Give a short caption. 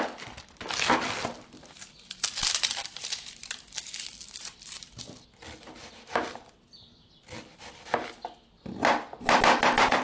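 Large kitchen knife cutting through a head of cabbage and slicing carrots on a plastic cutting board: crisp crunching and tearing of the cabbage.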